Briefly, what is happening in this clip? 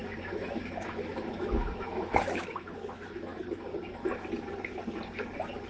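Koi crowding at the water surface and mouthing at a hand, with many small slurping, gulping pops and splashes.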